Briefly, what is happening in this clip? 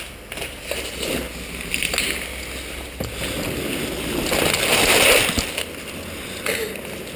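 Low rumble of handling and wind on a handheld camera's microphone, with scuffs and knocks as the person holding it scrambles over granite rock.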